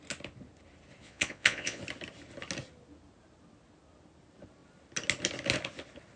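Light clicks and clatter of makeup products being handled and picked through, with caps and small containers knocking together. The clicks come in two short flurries, about one and a half seconds in and again near the end.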